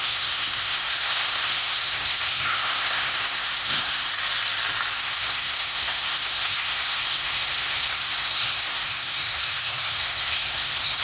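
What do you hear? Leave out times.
Tilapia pieces frying in hot mustard oil in a pan, a steady sizzle, while the fish is gently stirred.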